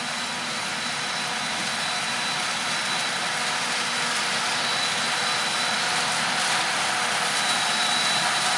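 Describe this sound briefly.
Tractor engines of a Valtra T194 towing a John Deere 6190R through mud, running steadily.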